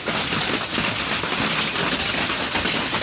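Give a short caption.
Hail and rain drumming on a metal roof overhead: a dense, continuous clatter of countless small impacts.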